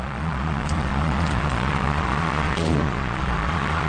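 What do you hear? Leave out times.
Cordless drill-driver running in three short bursts as it drives sheet-metal screws into a rooftop HVAC unit's access panel, with a few sharp clicks and knocks from the panel and its latch, over a steady low hum.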